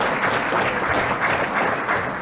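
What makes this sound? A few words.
applause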